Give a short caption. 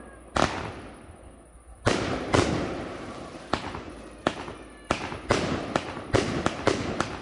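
Fireworks display.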